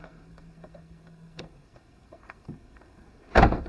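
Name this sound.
car door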